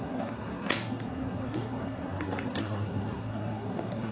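Scalpel blade paring the sides of a small plastic button piece: a few short scrapes and clicks, the sharpest about a second in, over a steady low hum.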